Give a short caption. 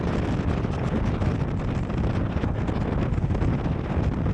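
Wind buffeting the microphone of an action camera on a moving off-road vehicle, heard as a loud, steady, even rumble with no breaks.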